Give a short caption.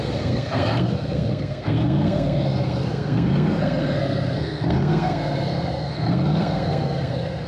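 Iveco TurboStar V8 diesel truck engines with open exhaust pipes accelerating hard, loud, the engine note climbing again and again.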